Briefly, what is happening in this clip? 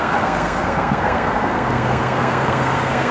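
Road traffic noise: a steady rush of vehicles on the street.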